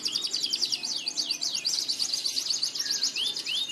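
Domestic canary singing: a fast rolling trill with quick sweeping notes near the start and again near the end.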